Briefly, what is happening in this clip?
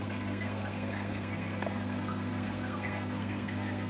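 Aquarium filter pump running with a steady hum, and water bubbling and trickling.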